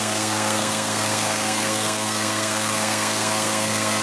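Engine-driven hot-air balloon inflator fan running at speed, very loud: a steady engine hum under a strong rush of air from the fan blades.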